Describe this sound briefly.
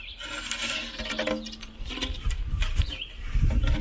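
Irregular knocks and scraping as the wooden door is fitted into the mouth of a clay cob oven, with rumbling handling noise.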